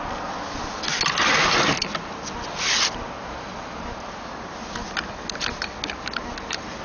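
Handling noises from an antique Frister & Rossmann hand-crank sewing machine. A louder scraping rush comes about a second in, and a shorter one near the middle. In the last few seconds there are light, irregular clicks as the crank handle is gripped and worked.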